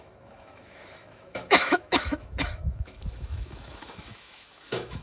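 A person coughing: three or four short coughs in quick succession about one and a half seconds in, followed by a low rumble for a second or so, and one more cough near the end.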